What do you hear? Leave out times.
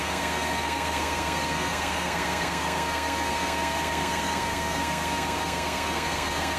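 Garbage truck's engine and hydraulic compactor running steadily as trash is packed into the body: a low drone with a constant high whine over it.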